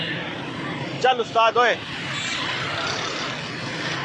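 Steady noise of busy road traffic passing: cars and motorbikes going by on a multi-lane city road.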